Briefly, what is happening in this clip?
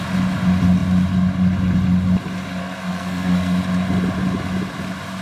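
Kubota DC-70 Plus rice combine harvester working in the crop, its diesel engine running steadily under the load of cutting and threshing.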